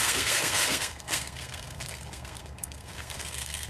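Aluminium foil and a plastic bag crinkling as foil-wrapped burritos are pushed into the bag: a quick run of sharp crinkles for about the first second, then quieter, scattered rustling.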